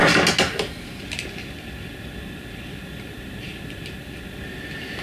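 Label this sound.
metal parts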